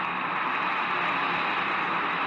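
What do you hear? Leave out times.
Four turbofan engines of a C-17 Globemaster III flying overhead: a steady, loud jet rush with a high whine that slides slightly lower.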